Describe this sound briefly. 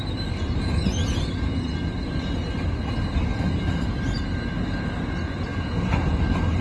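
Container wagons of a long intermodal freight train rolling past with a steady low rumble.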